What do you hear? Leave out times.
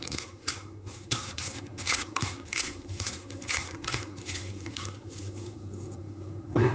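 Kitchen utensils and containers handled while seasoning is added to a bowl of raw eggs.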